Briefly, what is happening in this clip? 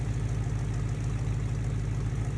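Ford Mustang GT's 5.0 L Coyote V8 idling steadily through an MBRP aftermarket exhaust.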